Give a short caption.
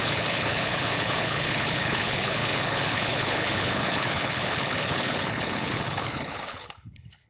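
Sewing machine running steadily at speed.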